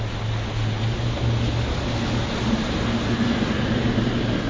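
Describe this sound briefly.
Twin outboard motors of a work boat running at speed: a steady low engine drone under the rush of water and wind.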